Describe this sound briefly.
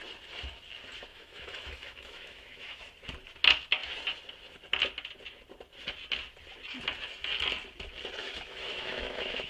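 Vinyl and fabric rustling and crinkling as a sewn vinyl backpack is pushed and pulled right side out through its lining, with frequent sharp clicks and taps of the bag's metal hardware knocking about.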